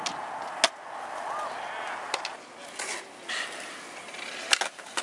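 Skateboard wheels rolling on concrete, with sharp clacks of the board against the ground as tricks are popped and landed: one about half a second in and a quick cluster near the end.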